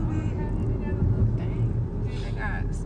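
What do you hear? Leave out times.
Steady low rumble of a moving car, with short bits of voices over it.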